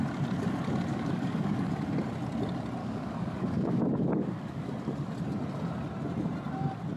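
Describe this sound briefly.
Radial piston engines of WWII fighters, a Mitsubishi Zero and another warbird, running steadily as they taxi away, the drone slowly fading.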